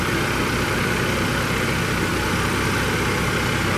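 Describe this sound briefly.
Diesel engine of a John Deere utility tractor running steadily at low speed as the tractor moves slowly past, pulling a utility trailer.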